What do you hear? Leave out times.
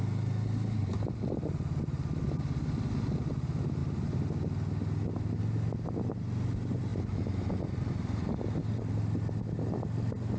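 Honda Rebel 500's parallel-twin engine running steadily at low cruising revs, heard from the rider's seat.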